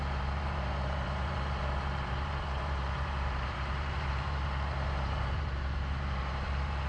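John Deere diesel tractor engine running steadily under way, a deep, even hum with no change in speed.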